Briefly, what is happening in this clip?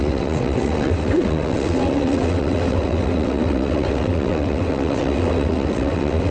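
A32 tram (Alstom Citadis) running along its track, heard from inside: a steady rumble from the running gear with a faint, steady high whine.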